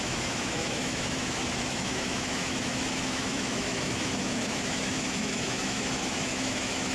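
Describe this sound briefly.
Steady hiss of electric fans running, with a faint low hum.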